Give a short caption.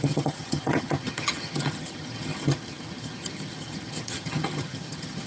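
Tips of closed metal scissors tapping and scraping on paper as they push tiny cut-paper pieces into place. Irregular sharp taps.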